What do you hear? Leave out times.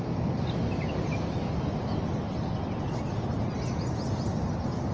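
Steady low outdoor background noise.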